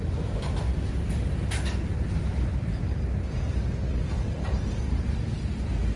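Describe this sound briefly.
CSX freight train rolling along the rails with a steady, heavy low rumble. A few sharp clicks stand out here and there.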